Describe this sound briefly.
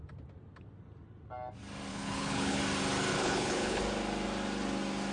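Low road rumble inside a moving car's cabin, with a few light clicks.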